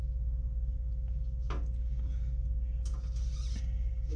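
Light handling noise from a plastic-bodied shotgun microphone being turned over in the hands: a few soft clicks and a brief rustle about three seconds in. Under it runs a steady low hum with a faint steady tone.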